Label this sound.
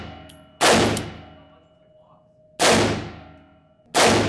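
rifle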